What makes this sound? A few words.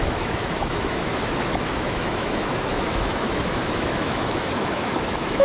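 stream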